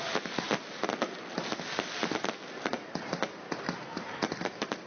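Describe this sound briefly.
A dense, continuous barrage of aerial fireworks.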